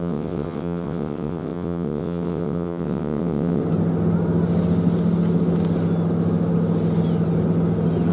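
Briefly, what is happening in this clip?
Rigid inflatable boat's engine running under way.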